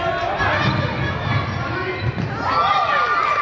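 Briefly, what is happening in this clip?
A basketball dribbled on a hardwood gym floor, with sneakers squeaking and people shouting, echoing in a large gym.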